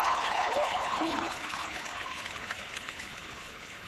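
Live concert audience applauding and cheering, with a few voices calling out, loudest at first and dying down after about two seconds.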